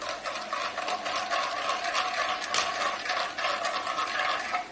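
Whisk beating fast in a frying pan, a steady rapid scraping rattle, as tomato sauce is worked into the sauce to turn it into sauce choron. It stops shortly before the end.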